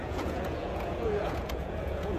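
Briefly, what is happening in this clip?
Carded Hot Wheels blister packs clicking and rustling as a hand sorts through them in a plastic crate, over steady background chatter. A few sharp clacks stand out.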